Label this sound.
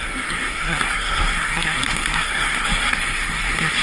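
snow sliding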